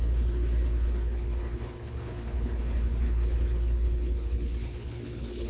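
Low, steady rumble with a steady hum over it, easing briefly about one and a half seconds in and again near the end.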